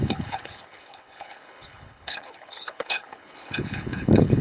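Knife blade clicking and tapping against a stone cutting slab while garfish fillet is cut into chunks: scattered sharp clicks, several close together about two to three seconds in, with low muffled sounds near the end.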